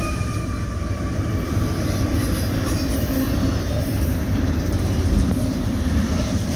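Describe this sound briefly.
Double-stack intermodal freight train's well cars rolling past with a steady noise of steel wheels on rail.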